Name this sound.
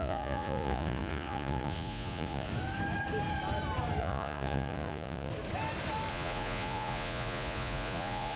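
roller coaster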